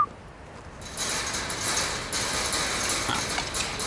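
A pig rooting with its snout in soil and straw, close by: a steady crackling, rustling noise that sets in about a second in.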